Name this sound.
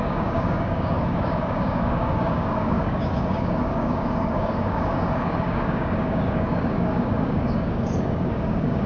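boat engine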